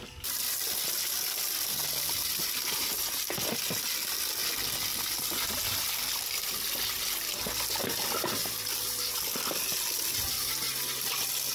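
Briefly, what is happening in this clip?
A stream of water pouring and splashing steadily into a steel bowl of vegetables as they are washed. Several sharp knocks come through it, louder than the water.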